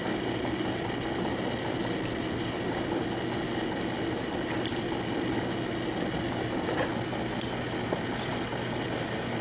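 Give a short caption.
Steady low hiss with a few light clicks and taps scattered through it.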